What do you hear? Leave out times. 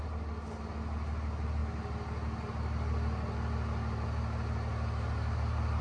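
Third-gen Dodge Ram's Cummins diesel engine running steadily at low speed as the truck creeps forward, growing slightly louder.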